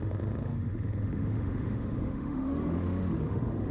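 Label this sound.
motorcycle engine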